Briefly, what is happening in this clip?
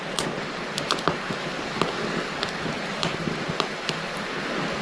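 Firewood burning in a small metal wood stove, crackling with about half a dozen sharp, irregular pops over a faint hiss.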